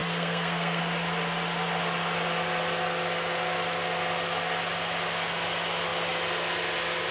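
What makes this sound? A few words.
drum pump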